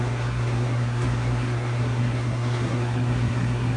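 Steady low hum of a powered-up Mazak Slant Turn 450 CNC lathe standing idle, one low droning tone with a fainter higher tone above it, unchanging throughout.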